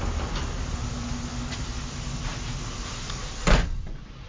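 A door shuts with one sharp bang nearly four seconds in, over a steady background hum and hiss that drops quieter once it closes.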